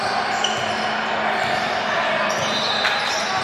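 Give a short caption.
Basketball game sounds in a large gym: a ball bouncing on the hardwood court in short sharp knocks, under steady indistinct voices of players and spectators that echo in the hall.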